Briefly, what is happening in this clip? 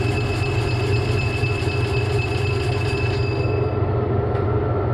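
Metal lathe cutting a spinning faceplate blank, the tool making a steady high ringing squeal over the machine's running noise, cutting fast enough to throw hot chips.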